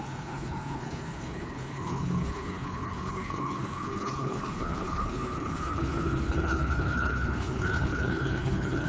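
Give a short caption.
Electric drive whine of a MAN Lion's City Hybrid bus, heard from inside, rising in pitch as the bus pulls away and speeds up, holding steady for a while.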